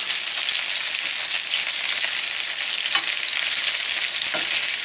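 Chicken thighs sizzling in hot vegetable oil in a skillet: a steady hiss with scattered small crackles, and a sharp click about five seconds in.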